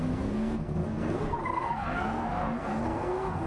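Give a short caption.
Turbocharged Lexus 1UZ-FE V8 of a drift car heard from inside the cabin.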